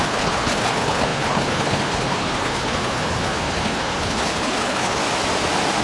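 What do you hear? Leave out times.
Steady rushing of a flood-swollen river running through rapids in a rock gorge.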